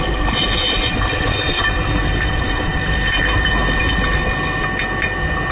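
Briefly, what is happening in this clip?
Underwater pool sound picked up by a submerged camera: scattered sharp clicks and taps over a few faint steady tones.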